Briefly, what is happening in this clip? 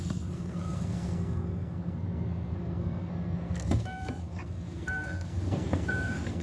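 Steady low engine rumble of idling vehicles and construction machinery.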